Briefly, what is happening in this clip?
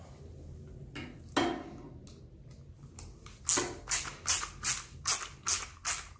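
Hand screwdriver driving tapping screws into a new, unthreaded plastic saw housing.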